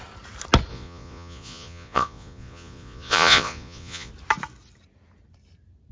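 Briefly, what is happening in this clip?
Firewood being split by hand into kindling on a round wooden chopping block: a long series of sharp, loud chops and cracks of splitting wood, irregularly spaced.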